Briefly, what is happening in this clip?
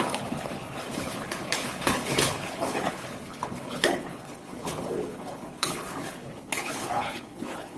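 Metal spoon and spatula scraping and clinking against a plate and a wok as diced potato is tipped into cooking chicken mince and stirred, with irregular clinks and knocks.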